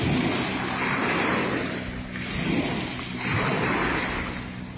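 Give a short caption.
Small lake waves washing onto the shore.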